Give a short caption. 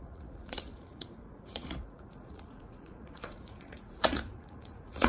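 Pink glossy slime with clay charms and sprinkles mixed in, being kneaded and stretched by hand. It makes irregular sharp pops and crackles, a few at a time with short pauses between them.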